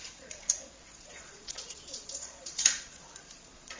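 Boiled blue crab shell cracking as it is broken apart and picked by hand: an irregular run of sharp clicks and crackles, the loudest about two and a half seconds in.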